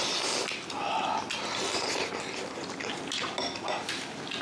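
Chopsticks clicking against ceramic bowls in a run of short, sharp taps while eating from a small bowl, with a slurp at the start.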